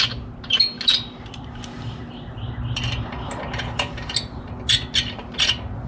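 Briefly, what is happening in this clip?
Lug nuts being threaded onto a truck wheel's studs by hand: irregular light metallic clicks and rattles.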